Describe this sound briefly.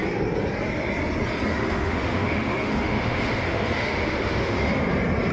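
Propane torch burning at full flame, a steady rushing noise with a faint wavering tone in it, as it scorches the surface of a softwood crate to burn off the soft wood fibres.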